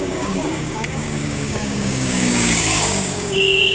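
A motor vehicle's engine running, its pitch falling slowly as it goes, with a short high tone near the end.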